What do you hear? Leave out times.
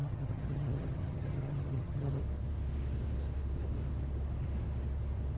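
Steady low drone of a Miyajima car ferry's diesel engines while under way, even and unchanging, with a few steady humming tones above the deep rumble.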